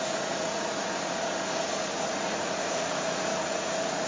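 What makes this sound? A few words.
angle grinder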